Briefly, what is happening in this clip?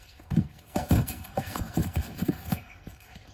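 Utility knife blade cutting through an EPS foam box lid.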